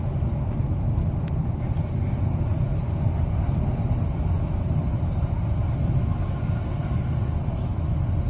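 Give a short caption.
Steady low rumble of an electric passenger train running at speed, heard from inside the carriage.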